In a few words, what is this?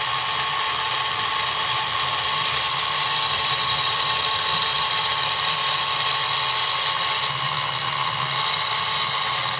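milling machine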